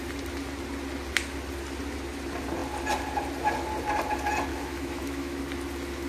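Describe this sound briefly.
Gur ke pude (jaggery-and-flour pancake) frying in oil on a tawa: a soft steady sizzle and bubbling under a steady hum.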